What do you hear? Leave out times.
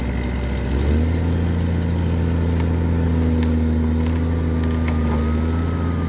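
Caterpillar tracked excavator's diesel engine working under load, with tones gliding up and down over it.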